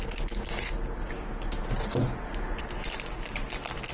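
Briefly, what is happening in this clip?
Thin plastic foil blind bag crinkling and crackling in a run of short irregular strokes as it is cut open with scissors and handled.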